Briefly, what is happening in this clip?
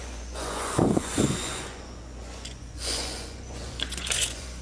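Footsteps and rustling handling noise from someone walking through an empty room, with a few hissing breaths over a steady low hum.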